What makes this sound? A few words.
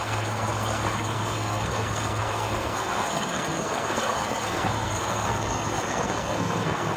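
helicopter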